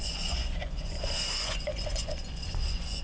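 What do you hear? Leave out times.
Kovea TKL-N894 gas lantern being screwed by hand onto a flat 230 g gas canister.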